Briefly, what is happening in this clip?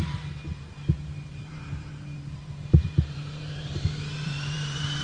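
Brushless electric motor of an ARRMA Infraction RC car whining up and down in pitch as it accelerates, slows and passes, in three bursts.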